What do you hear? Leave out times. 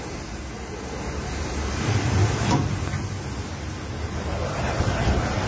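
Typhoon winds howling in strong gusts.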